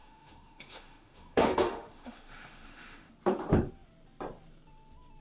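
A ceramic dinner plate set down and shifted on a wooden chopping board: two loud knocks about two seconds apart, then a lighter one.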